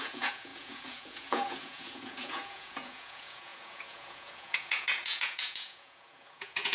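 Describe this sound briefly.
Spatula stirring and scraping shredded cabbage and capsicum frying in a nonstick kadai, over a steady sizzle.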